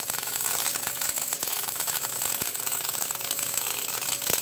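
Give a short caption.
MIG welder arc crackling steadily while welding steel exhaust pipe; the welder is a small 110-volt unit run with shielding gas.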